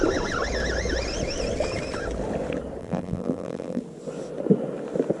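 Wind buffeting the microphone over open water, with a warbling whistle-like tone for the first two seconds and a few sharp knocks near the end.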